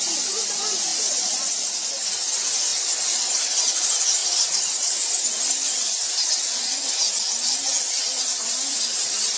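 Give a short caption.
A huge roosting colony of Geoffroy's rousette fruit bats squeaking and chattering all at once: a steady, dense wash of high-pitched squeaks, with scattered lower chirps that rise and fall.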